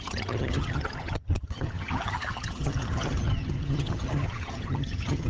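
Oars rowing an inflatable boat: the blades splash and swish through the water, with occasional light knocks from the oarlocks.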